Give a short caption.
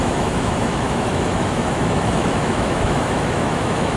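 Steady low rumble of an R160 subway train running on elevated tracks, mixed with city traffic noise.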